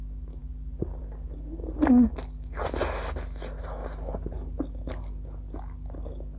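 Close-miked eating of instant noodles: soft wet chewing with small mouth clicks, a sharp slurp about one and a half seconds in, and a longer hissing slurp just after.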